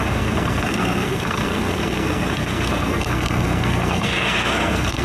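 Boat engine idling, a steady low hum. About four seconds in, a brief rushing hiss sounds over it.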